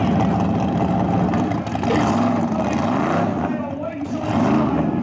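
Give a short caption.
Burnout car's engine revved in short blips while the car stands still.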